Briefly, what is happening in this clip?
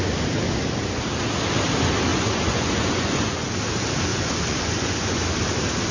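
Waterfall: a steady rush of falling water.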